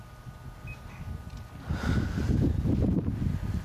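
Wind buffeting the camera's built-in microphone as an irregular low rumble, gusting much louder from about two seconds in.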